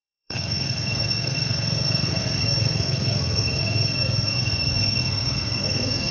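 Steady outdoor background drone: a low rumble with a constant high-pitched whine over it, cutting out completely for about half a second near the start.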